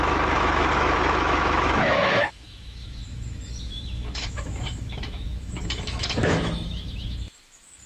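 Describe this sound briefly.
The small motor of a miniature model tractor rig running steadily with a constant whine.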